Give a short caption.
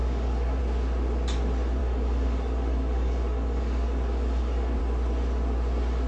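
GE gas dryer running, a steady mechanical hum of its motor and drum.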